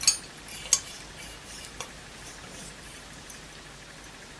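Light clicks from a hand handling a metal curtain pole and its nylon-lined ring: two sharp ones within the first second and a fainter one about two seconds in. Otherwise only a steady faint hiss.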